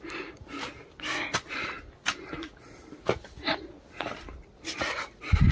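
A person breathing hard in short puffs close to the microphone, with scattered footsteps, the sound of someone out of breath from climbing on foot.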